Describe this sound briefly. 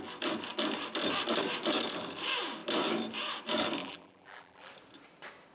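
Hand file rasping on the steel tip of a broken screwdriver held in a vise, reshaping the tip.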